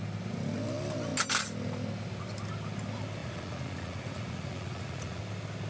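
Steady low hum of an engine running. About a second in comes a brief sharp metallic clank.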